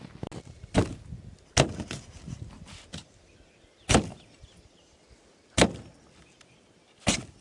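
A cleaver chopping a cucumber into thick rounds on a wooden cutting board: five sharp chops at uneven intervals, each blade hitting the board with a knock.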